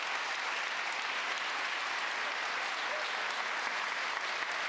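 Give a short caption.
A large crowd applauding in a reverberant church, with steady, sustained clapping that starts abruptly.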